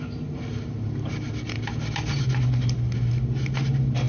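A key sliding into the keyway of a brass lock cylinder, making a run of small metallic clicks and scrapes, over a steady low hum that grows louder about halfway through.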